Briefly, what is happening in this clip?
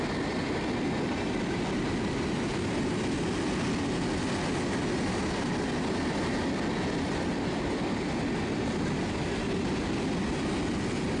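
Norfolk Southern freight train of open-top hopper cars rolling past close by: a loud, steady noise of steel wheels running on the rails, with no horn.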